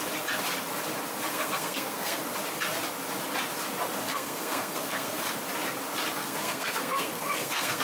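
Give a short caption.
Motorized treadmill running at walking pace, its motor and belt giving a steady hum, with scattered footfalls of a person and a large Labrador walking on the belt together. The dog pants.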